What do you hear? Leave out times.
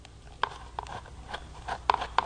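A long Phillips screwdriver backing a screw out of a plastic motorcycle rear fender panel: a run of small irregular clicks and plastic creaks as the screw turns and the panel flexes.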